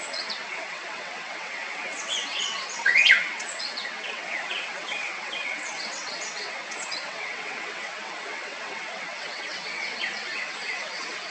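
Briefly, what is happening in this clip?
Woodland birds giving scattered short chirps and calls over a steady hiss of background noise.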